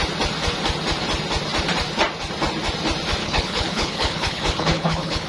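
Band saw mill machinery running steadily: a low throb about five times a second under a constant hiss, with one sharp knock a little over two seconds in.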